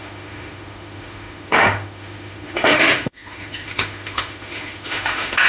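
A metal spoon clinking and scraping against a glass mixing bowl while stirring a thin liquid batter. There is a sharp clink a little under two seconds in and a short cluster of knocks around three seconds, then lighter repeated clinks with one loud clink near the end.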